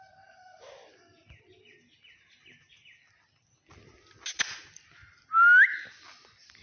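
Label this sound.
parakeet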